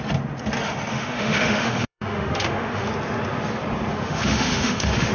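A metal baking tray sliding into an oven, then, after a cut, the tray being pulled back out across the oven rack with scraping and several clanks near the end, over the steady hum of the running oven.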